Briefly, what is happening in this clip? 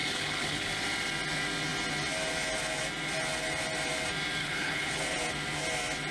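Electric bench grinder running with a small brass part held against its spinning wheel.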